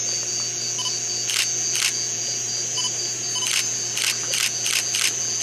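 Camera shutter clicks, many in quick uneven succession, from people photographing a frog, over a steady high-pitched night insect drone.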